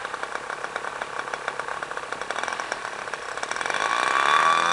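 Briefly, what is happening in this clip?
O.S. 91 FX two-stroke glow engine of an RC model plane idling with a rapid, even beat.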